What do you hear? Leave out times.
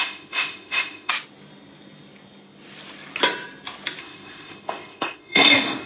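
A spoon mixing shredded cabbage salad in a stainless steel bowl.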